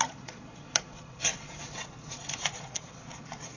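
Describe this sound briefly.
Plastic casing of an AVM FRITZ!Box Fon WLAN 7170 router being handled on a wooden desk: irregular sharp knocks and taps with rubbing between them as it is turned over and set down.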